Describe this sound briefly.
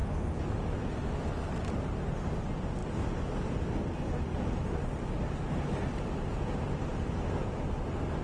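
Intercity bus at highway cruising speed, heard from inside the cab: a steady engine and exhaust drone under constant road and tyre noise.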